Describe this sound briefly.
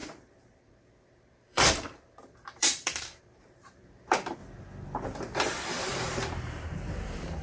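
Hard plastic end cover of a Toyota household sewing machine being pressed and knocked onto its housing: a few sharp, separate snaps and knocks.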